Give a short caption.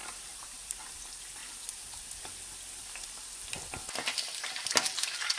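Chicken pieces shallow-frying in hot oil in a pan.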